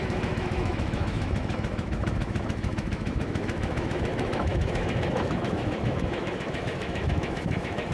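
Small petrol engine of a homemade rail go-kart idling steadily, with an even, rapid pulsing beat.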